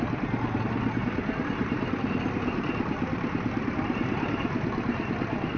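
An engine running steadily with a fast, even chugging.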